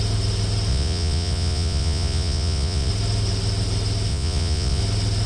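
1992 Toyota 4Runner engine idling steadily with the air conditioning switched on, its AC system being charged with R134a.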